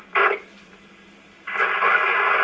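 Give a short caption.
Ham radio transceiver's speaker receiving a 10-meter repeater.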